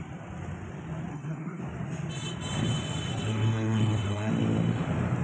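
A motor vehicle's engine running steadily amid street traffic, with a low engine hum growing louder about two and a half seconds in.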